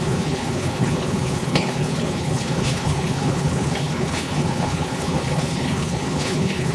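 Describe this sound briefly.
A wooden spatula stirs and scrapes chicken in a metal pot, over a steady rushing noise with a low hum.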